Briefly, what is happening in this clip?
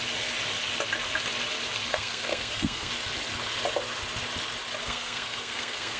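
Raw chicken pieces sizzling as they are sautéed in hot vegetable oil with garlic and onion in a nonstick frying pan, with scattered clinks of a metal spoon against the pan and bowl.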